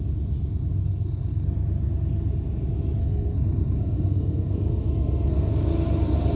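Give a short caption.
Union Pacific diesel locomotives hauling a freight train approach and pass.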